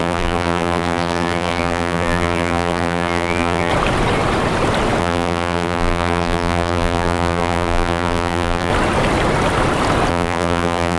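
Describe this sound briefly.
Steady rush of flowing mountain stream water, an even unbroken hiss of moving water.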